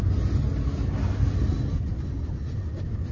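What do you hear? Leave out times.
Grey PVC pump housing parts being handled and turned in the hands.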